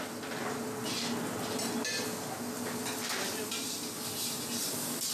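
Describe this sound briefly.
Kitchen clatter: scattered sharp knocks and clinks of metal pans and utensils.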